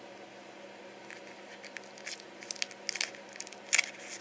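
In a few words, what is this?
plastic film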